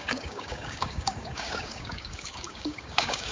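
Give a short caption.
Kayak paddle dipping and splashing in calm water.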